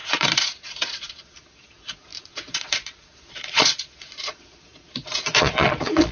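Tarot cards being handled and dealt onto a table: soft rustles and slides of card against card, a sharp tap about three and a half seconds in, and a busier run of slaps and scrapes near the end, the loudest about five and a half seconds in.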